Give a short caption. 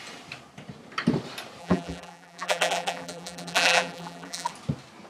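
A person shifting, turning and stretching in a swivel office chair: a few knocks and creaks.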